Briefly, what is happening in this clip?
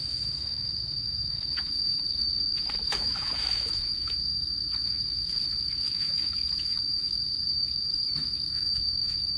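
A steady, high-pitched drone of insects holding one pitch, over a low rumble.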